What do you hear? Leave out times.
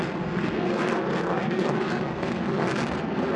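Lockheed Martin F-22 Raptor's twin Pratt & Whitney F119 turbofans in a loud, steady jet roar with a ragged crackle as the fighter flies its display.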